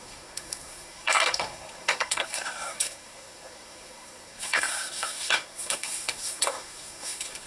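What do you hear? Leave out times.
Kitchen clatter of a knife and ceramic dishes knocking and scraping on a stone countertop while okra pods are trimmed.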